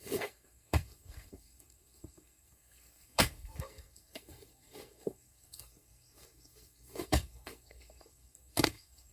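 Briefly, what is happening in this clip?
Scattered sharp knocks and clicks, about a dozen at irregular intervals, with near quiet between them.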